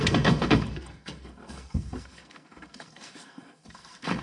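Handling noise of hands working parts and wiring loose in a truck's engine bay: a run of clicks, knocks and rustling, one sharp knock about two seconds in, a quieter stretch, then more handling noise near the end.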